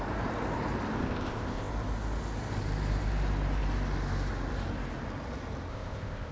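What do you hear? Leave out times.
Road traffic passing: cars and heavier vehicles going by one after another, the noise swelling and fading as each passes.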